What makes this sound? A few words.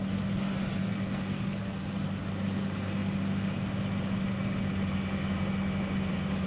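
tractor engine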